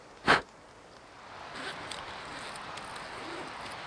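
A single short breathy whoosh about half a second in. From about one and a half seconds in, a steady soft hiss of outdoor woodland ambience follows, with faint scattered ticks.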